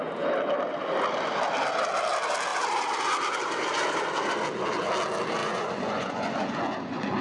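F/A-18 Hornet jet flying past with afterburners lit: a loud, steady jet noise whose pitch climbs toward the middle and then sinks as it goes by.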